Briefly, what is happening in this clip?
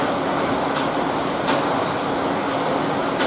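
Steady hum and hiss with a low steady drone, broken by scattered light clicks and taps as the wrap reel's metal swift and folding arm are handled and yarn skeins are lifted off.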